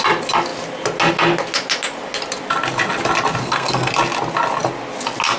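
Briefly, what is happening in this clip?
Concrete weight discs and a thin sheet-metal mould ring being handled on a work table.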